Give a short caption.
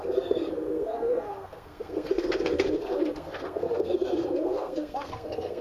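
Several pigeons and doves cooing almost without a break, with a few short clatters of wing flaps.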